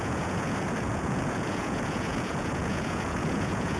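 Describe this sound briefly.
Wind buffeting an outside-mounted camera on a Mitsubishi Lancer Evo 3 rally car driven fast on a gravel road, over a steady rush of engine and tyre-on-gravel noise.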